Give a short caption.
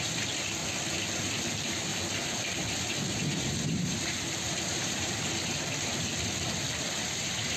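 Heavy rain pouring steadily, with a handful of short, low rumbles of thunder breaking through it.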